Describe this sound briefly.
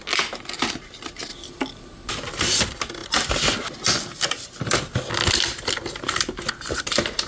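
Clear plastic and cardboard doll packaging being cut open with scissors and pulled apart by hand: a long run of irregular clicks, snips and crinkles.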